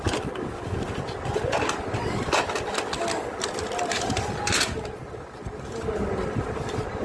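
A cardboard medicine carton being opened and handled, its flap and the packets inside rustling, with a few sharp clicks and snaps from the box, the loudest about four and a half seconds in.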